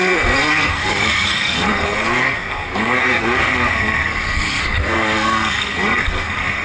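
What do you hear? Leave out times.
85cc two-stroke motocross bike engine revving up and dropping back again and again as the rider races and shifts through the gears, heard from a helmet-mounted camera with rushing wind noise underneath.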